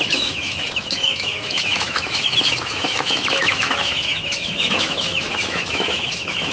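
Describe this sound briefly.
Ten-day-old chicks peeping all at once, a steady stream of short, high, falling chirps. Scattered light taps come from the nipple drinkers being tapped to show the chicks where the water is.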